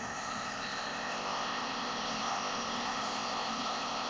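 Handheld hot-air heat gun blowing, its fan noise building up over the first second and then holding steady with a faint whine, as it shrinks heat-shrink tubing.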